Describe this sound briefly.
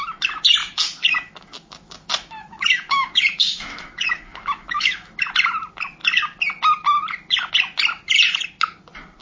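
Budgerigars chattering: fast strings of short, high chirps and squawks.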